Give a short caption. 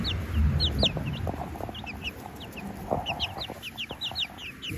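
Three-week-old chicks peeping, many short high cheeps scattered throughout.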